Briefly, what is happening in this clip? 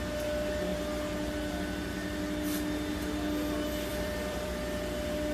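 Veneer press machine running with a steady machine hum and a constant whine.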